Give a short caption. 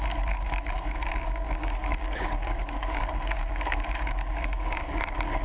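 Bicycle tyres rolling over a gravel track with wind buffeting the camera microphone: a steady, loud rumble.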